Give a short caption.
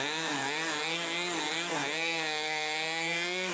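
Poulan Pro PP4218A 42cc two-stroke chainsaw engine running while its carburettor mixture screws are tuned, revving up and dropping back again and again.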